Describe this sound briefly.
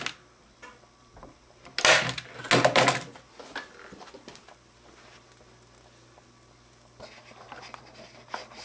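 Hand staple gun fired several times, driving staples through wooden gussets into the rib pieces on the jig.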